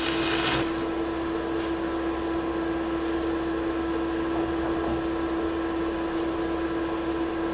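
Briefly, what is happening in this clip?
Stick (MMA) welding arc from a Kemppi Minarc Evo 150 inverter welder, crackling and hissing as small beads are laid onto a preheated cast-iron gear.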